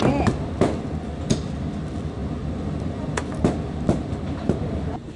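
Meat cleaver chopping braised pig's trotters on a plastic cutting board: sharp, irregular chops, four in the first second and a half and four more from about three to five seconds in, over a steady low market background.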